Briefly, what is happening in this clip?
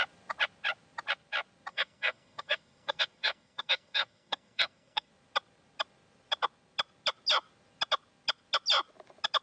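A caged male red-legged partridge, kept as a hunting decoy, calling.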